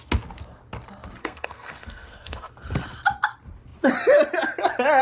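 A few scattered sharp clicks and knocks, then about four seconds in a person lets out a loud, drawn-out, wavering vocal cry, the loudest sound here.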